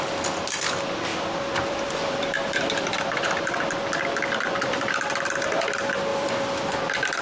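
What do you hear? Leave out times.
Drink-making at a street coffee stall: fast runs of clinking and rattling from cups, utensils or ice, with scattered knocks early on, over a steady machine hum.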